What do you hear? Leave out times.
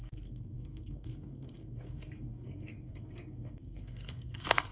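Chewing food over a steady low hum.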